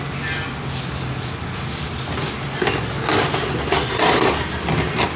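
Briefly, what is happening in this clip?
Cardboard model-kit box handled and turned over in the hands.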